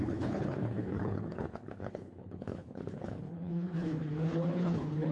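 Toyota Corolla WRC's turbocharged four-cylinder rally engine under hard throttle, with a quick run of sharp crackles and pops about one and a half seconds in, then a steady engine note building in level from about three and a half seconds in.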